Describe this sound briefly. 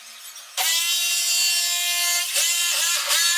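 Handheld electric jigsaw cutting into a plastic drum. There are a few light knocks and scrapes first.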